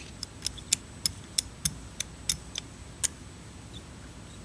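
Hand brayer rolling over a gel printing plate inked with tacky acrylic paint, giving a run of light, sharp ticks about three a second that die away near the end.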